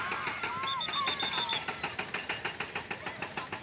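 A machine knocking steadily and rapidly, about nine even beats a second, with children's voices calling over it.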